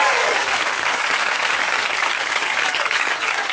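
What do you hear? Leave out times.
Studio audience applauding.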